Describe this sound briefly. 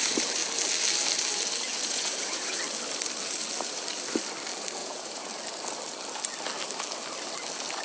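Pork belly frying in a cast-iron skillet over a wood fire: a steady hiss of sizzling fat full of small spitting crackles. A few sharper clicks of tongs against the pan stand out.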